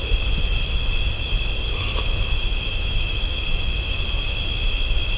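A steady high-pitched drone of two close tones over a low rumble on the microphone.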